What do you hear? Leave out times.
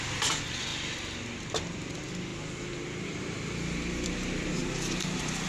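A few sharp clicks and knocks as a demolition hammer is handled in its foam-lined case, over a steady background rumble.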